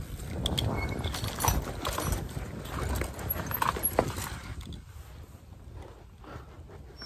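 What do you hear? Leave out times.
Electric mountain bike riding down a dirt trail: tyre and trail noise with frequent knocks and rattles from the bike over bumps and roots.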